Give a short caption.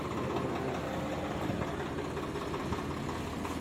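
Swaraj 855 tractor's three-cylinder diesel engine running steadily at low revs, an even low hum with light diesel clatter.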